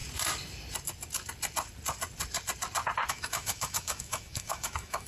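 Chef's knife chopping fresh coriander and mint on a wooden cutting board: quick, even knocks of the blade on the board, about six a second.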